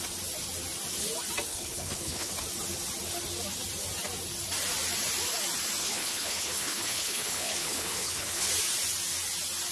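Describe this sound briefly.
Cabbage and yakisoba noodles sizzling steadily on a hot flat iron griddle, with metal spatulas scraping and tossing them.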